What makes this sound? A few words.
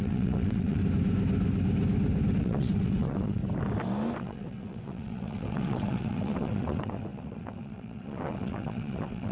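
car engine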